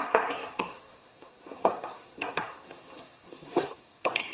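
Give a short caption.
Steel-on-steel clinks and clanks from a wrench working the collet nut of a tapered CNC tool holder during an end mill change: irregular knocks and scrapes, a few ringing briefly.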